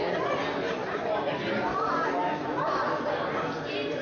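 Indistinct chatter of several people talking at once in a large hall, no single voice clear.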